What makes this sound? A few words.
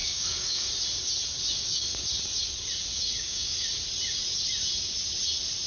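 insects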